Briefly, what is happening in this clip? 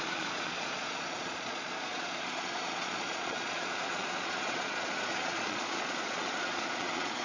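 Kubota DC-35 rice combine harvester's diesel engine and machinery running as it cuts rice.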